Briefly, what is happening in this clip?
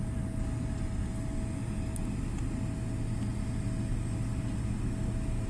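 Airliner cabin noise while taxiing after landing: a steady low engine drone and rumble with a thin steady whine over it, heard from inside the cabin.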